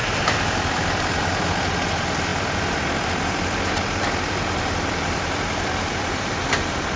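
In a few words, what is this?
aircraft engine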